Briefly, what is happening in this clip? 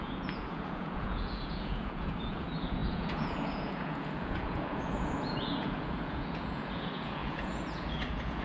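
Small songbirds chirping in short, scattered calls over a steady outdoor hiss of background noise.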